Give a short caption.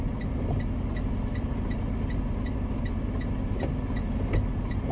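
Semi-truck diesel engine idling steadily, heard from inside the cab.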